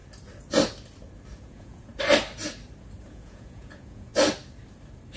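A woman's short, sharp breaths and sniffles, about five quick bursts a second or so apart, from the burn of very spicy food.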